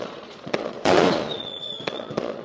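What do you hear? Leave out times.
Fireworks going off.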